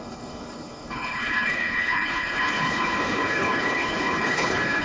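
Stockholm metro train with a high-pitched squeal of several steady tones at once that sets in suddenly about a second in and holds, over rising rail noise.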